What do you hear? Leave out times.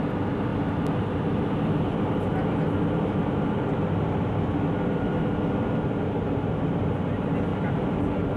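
Steady engine drone and road noise inside a moving vehicle's cabin at cruising speed, with a low held engine hum.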